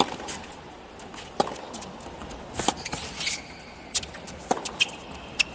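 Tennis rally on a hard court: sharp pops of racket strokes and ball bounces, roughly one a second, over a hushed stadium crowd.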